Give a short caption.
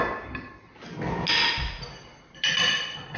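Metal tools and parts clanking against each other: about six separate knocks, each with a short metallic ring.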